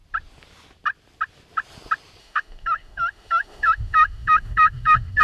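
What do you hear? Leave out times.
Hen-turkey yelps worked on a pot-style friction call with a wooden striker.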